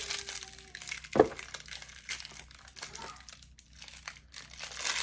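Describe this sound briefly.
Thin plastic shrink-wrap crinkling as it is handled and pulled off a small cosmetic jar, in two spells of rustling.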